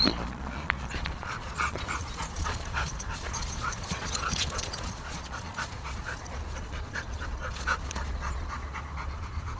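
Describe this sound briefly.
Kangal dogs panting, with rapid rasping breaths and scattered short ticks and scuffs as they move about.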